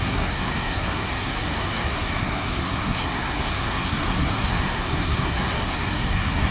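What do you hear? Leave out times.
Water pouring steadily over a low river weir.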